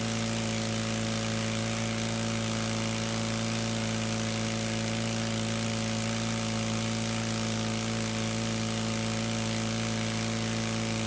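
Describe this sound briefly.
UltraVair 35 hp two-cylinder four-stroke aircraft engine, built from two cylinders of a Corvair engine, running steadily at speed and turning its propeller.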